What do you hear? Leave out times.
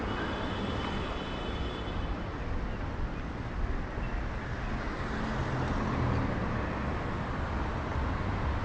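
City street traffic: cars driving past on a multi-lane road, a steady mix of tyre and engine noise.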